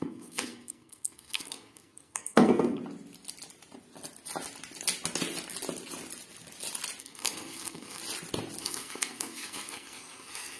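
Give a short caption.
Plastic shrink-wrap seal being cut with a knife and peeled off a smartphone's cardboard retail box. The crinkling and crackling start sparse with a few light knocks.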